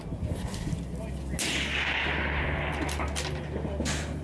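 Precision rifle shot about one and a half seconds in: a sharp crack followed by a trailing echo. A second, fainter sharp report comes about four seconds in.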